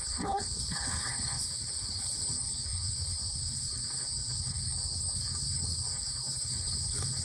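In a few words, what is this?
insects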